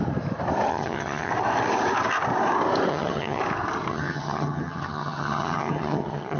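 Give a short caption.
Skateboard wheels rolling on a concrete bowl, the sound swelling and fading as the rider carves up and down the walls.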